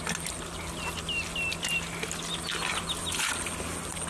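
Hands splashing and slapping in shallow muddy water, a few sharp wet hits. About a second in, a bird gives four short chirps in quick succession.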